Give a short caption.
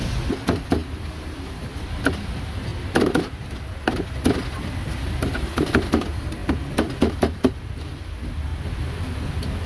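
A cleaver chopping grilled meat in quick runs of sharp strikes, two runs with a pause between, over a steady low rumble of street traffic.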